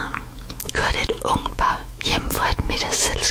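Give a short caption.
A voice whispering in short, breathy phrases, with sharp clicks between them and a low steady hum underneath.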